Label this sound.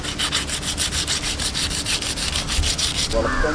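fish scaling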